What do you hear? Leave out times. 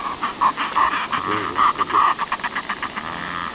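A pair of northern fulmars cackling at each other with bills open.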